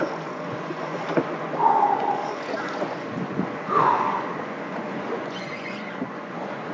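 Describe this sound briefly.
Wind buffeting the microphone and water moving around a small open skiff.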